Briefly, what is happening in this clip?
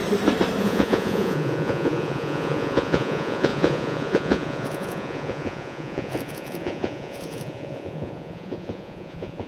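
Fukui Railway single-car electric train passing on single track, its wheels clicking over the rail joints.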